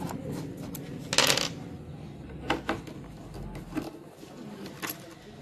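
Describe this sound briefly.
Screwdriver working at the screws of a speaker cabinet's back panel: scattered small metallic clicks and taps.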